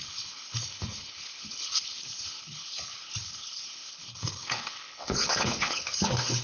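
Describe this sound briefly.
Onions sizzling in oil in a frying pan, stirred with a spatula with soft knocks.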